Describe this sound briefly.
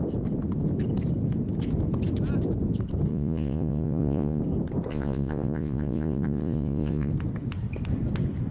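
Wind buffeting the microphone, with a run of sharp clicks and knocks from tennis play on a hard court.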